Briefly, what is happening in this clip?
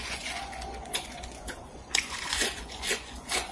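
A man chewing a mouthful of stir-fried field rat.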